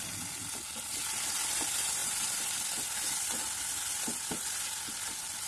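Small onions, garlic and tomato sizzling in hot oil in a metal pan as they sauté, with a wooden spatula stirring and giving a few light taps. The sizzle grows louder about half a second in and drops off just before the end.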